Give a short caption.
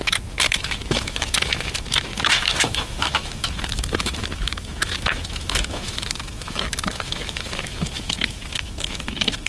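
Scattered small clicks, taps and rustles of hands wiring up switching power supplies: a small screwdriver working on screw terminals and wires being handled.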